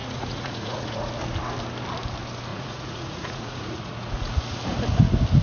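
Garden hose spraying water onto an elephant's hide, the water spattering onto the wet mat below as a steady rain-like hiss. A few low rumbles come near the end.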